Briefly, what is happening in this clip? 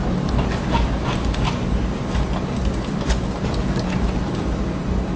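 Irregular clicking of a computer mouse and keyboard while working at a computer, over a low steady hum.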